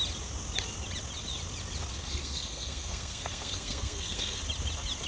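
Many birds chirping and chattering at once, a dense run of short calls, over a steady high hiss and a low rumble.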